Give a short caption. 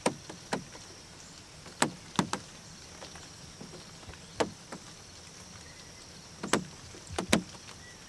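Irregular sharp clicks and knocks, some in quick clusters, over a steady high insect drone.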